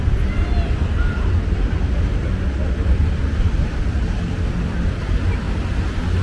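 Outdoor ambience: a steady low rumble of wind on the microphone, with faint distant voices.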